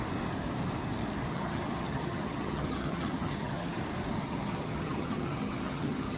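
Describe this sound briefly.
Steady rush of river water pouring over rapids.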